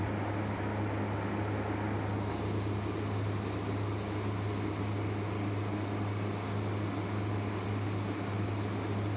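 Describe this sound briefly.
Refrigeration condensing unit running.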